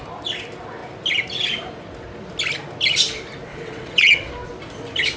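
Several budgerigars chirping and squawking in short, scattered calls, the loudest and sharpest about three quarters of the way through.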